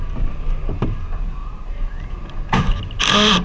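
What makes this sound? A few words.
impact driver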